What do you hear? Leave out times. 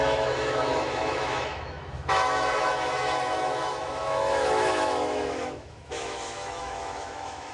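Diesel freight locomotive's air horn sounding a chord in four long blasts with short breaks between them, over the steady rumble of the diesel engines. The last blast is the loudest; after it stops, only the engine rumble is left, fading away.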